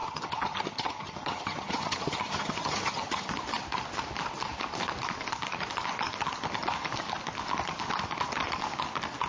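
Hooves of a string of Icelandic horses striking an asphalt road as they pass, many clip-clops overlapping in an uneven rhythm.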